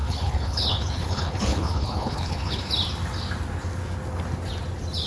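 Goat barn ambience: a steady low hum with short high chirps every second or two.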